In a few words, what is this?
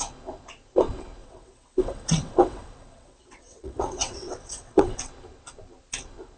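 chewing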